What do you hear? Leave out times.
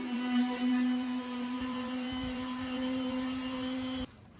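Makita finishing sander, hooked to a shop vacuum, running with a steady hum while scuff sanding a wooden dresser's finish before painting.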